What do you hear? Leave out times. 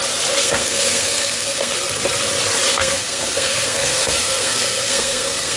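Browned onions with ginger-garlic and green chilli paste sizzling in hot oil in an aluminium pressure cooker, stirred with a wooden spoon that clicks and scrapes against the pot.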